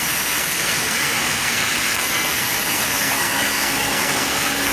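Large vertical band saw running and ripping a wooden plank, a steady noise throughout, with a low hum joining about three seconds in.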